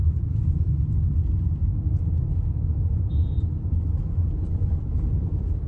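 Steady low rumble of a car driving along at speed, heard from inside the car: road and wind noise. A brief high beep sounds a little past three seconds in.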